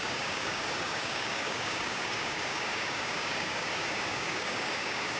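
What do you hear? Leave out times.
Heavy rain pouring down steadily, a dense even hiss that never lets up.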